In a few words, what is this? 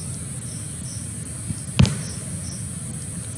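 mouse click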